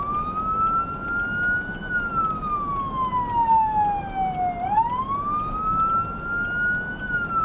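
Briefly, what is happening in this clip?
Emergency vehicle siren on a slow wail.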